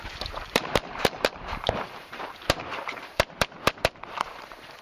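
A string of about ten gunshots from a competitor's firearm, fired in quick pairs and then a fast run of four shots a little after the middle. Each is a sharp crack with a short echo.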